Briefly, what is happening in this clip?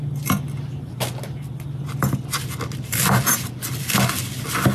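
Chinese cleaver chopping vegetables on a wooden cutting board, cutting carrots into chunks.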